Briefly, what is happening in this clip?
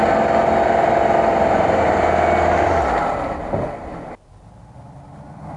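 Jeep Grand Cherokee engine running hard at high, fairly steady revs as the SUV pushes through a deep mud pit.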